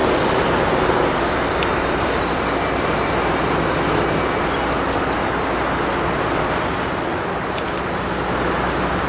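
A vehicle running: a steady rumble and hiss that holds level throughout.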